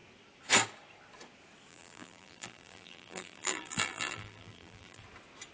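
Metal clicks and knocks as the camper bed's leg supports are adjusted for height. The loudest knock comes about half a second in, and a short run of rattling clicks follows a little before halfway.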